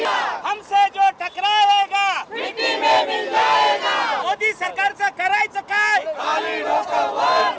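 A crowd of men and women shouting political slogans together in short, repeated chanted phrases. The group voices thicken into a dense mass of overlapping shouts around two and a half to three and a half seconds in.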